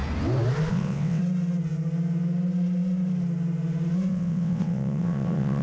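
FPV quadcopter's ZMX 2205 brushless motors with Gemfan 5152 props spinning up about half a second in, then running steadily at idle with a slight wavering in pitch.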